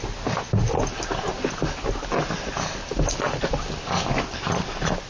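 A small dog wriggling and rolling on a carpet, its body and paws rubbing and scrabbling against the pile in short, irregular scuffs and rustles. Two louder knocks come about half a second in.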